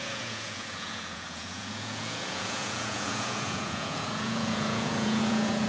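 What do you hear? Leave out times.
SUV engines revving under load as the vehicles drive through deep sand, their pitch rising and falling.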